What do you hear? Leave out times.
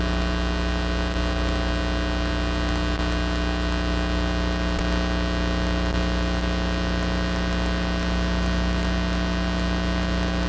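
Steady electrical mains hum with buzzy overtones.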